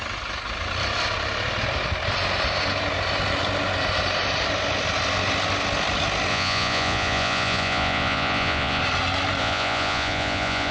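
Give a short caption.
New Holland TT4.75 tractor's diesel engine running steadily under load while pulling a mounted multi-furrow plough through the soil.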